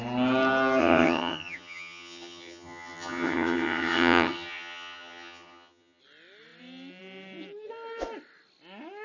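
Cows mooing: two long, loud moos in the first half, then several shorter, quieter moos.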